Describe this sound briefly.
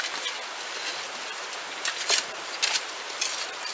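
Shallow stream running over stones, with splashes and gritty scrapes of a shovel digging into the gravel streambed.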